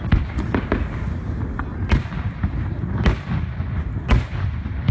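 Aerial fireworks shells bursting: about seven sharp bangs at uneven intervals, the loudest roughly two, three and four seconds in, over a steady low rumble.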